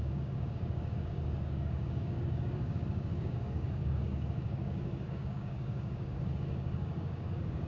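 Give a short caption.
Mitsubishi Fuso Aero Star city bus's diesel engine heard from inside the cabin, running steadily.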